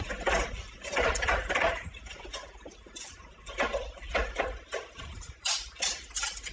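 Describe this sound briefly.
Black Labrador eating from a plastic slow-feeder bowl: its snout works among the spikes, making irregular clicks and rattles.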